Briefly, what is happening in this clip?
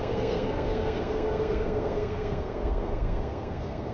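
Steady rumble of an approaching Union Pacific freight train led by EMD SD59MX diesel locomotives, mixed with passing road traffic, with a faint steady hum underneath.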